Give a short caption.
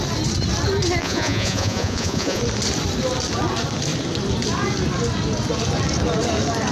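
Outdoor background of indistinct voices of people talking around, over a low, uneven rumble on the microphone.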